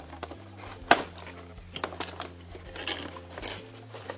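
Cardboard toy box with a plastic window being handled and pried open: crinkling and a series of sharp clicks and knocks, the loudest about a second in.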